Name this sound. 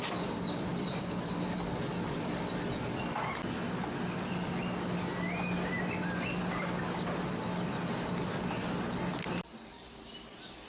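birds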